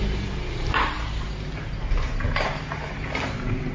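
Spice jars and bottles clinking and knocking against each other as someone rummages through a pull-out wire spice rack: a handful of separate clacks, the sharpest about a second in, over a steady low hum.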